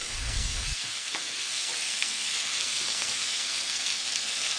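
Carrots and snow peas sizzling in olive oil in a hot ridged grill pan: a steady frying hiss.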